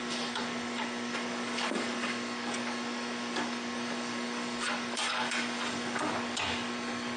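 Scattered light clicks and taps of nuts and bolts being hand-tightened to fasten a component shelf bracket to a TV lift mechanism, the loudest cluster about two-thirds of the way through. A steady low hum runs underneath.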